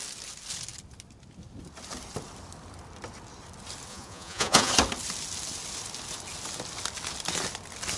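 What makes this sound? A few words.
plastic bag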